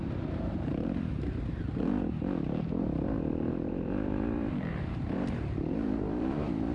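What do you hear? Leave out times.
Enduro dirt bike engine ridden hard off-road, its revs rising and falling over and over with throttle and gear changes, with some clattering and scraping mixed in.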